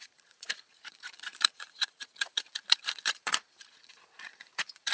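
Screwdriver turning out the small screw that holds a power transistor to its heatsink on a TV power-supply board: a run of small, irregular clicks and ticks, several a second.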